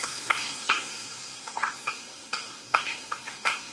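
Yogurt-and-spice korma base frying in hot oil in a stainless steel pan: a sizzle that dies down, broken by irregular sharp pops and crackles as the wet sauce spits in the oil.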